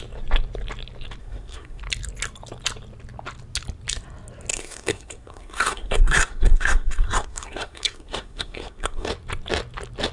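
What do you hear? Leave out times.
Close-miked mukbang eating sounds: chewing a bite of kielbasa sausage, with many small wet clicks of the mouth.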